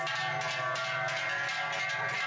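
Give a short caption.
Large cowbells on a passing herd of cows clanging continuously.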